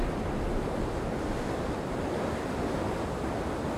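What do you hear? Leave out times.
Heavy sea surf breaking in a gale.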